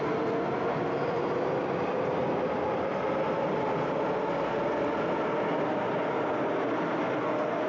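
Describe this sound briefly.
MTR M-Train electric multiple unit running through an underground station platform without stopping. The wheels and running gear give a steady loud rumble, with a motor hum that drifts slightly up and down in pitch.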